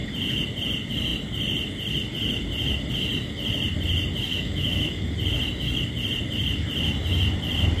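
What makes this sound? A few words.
cricket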